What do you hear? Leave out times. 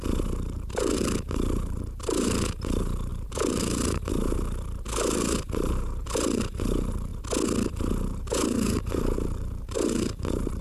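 Domestic cat purring close up.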